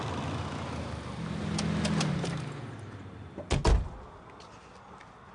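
A car engine running with road noise that swells and then dies away about three seconds in. Then a car door is shut with a sharp double thump near four seconds.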